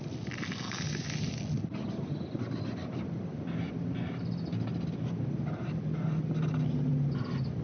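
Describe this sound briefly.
Handling of paper, tape and a cardboard tube while a rainstick is put together: small clicks and rustles.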